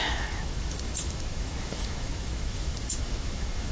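Two faint computer mouse clicks, about a second in and again near three seconds, over a low steady hum.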